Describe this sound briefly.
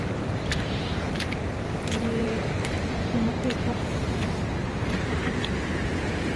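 Steady rushing noise of a fast-flowing river mixed with wind buffeting the microphone.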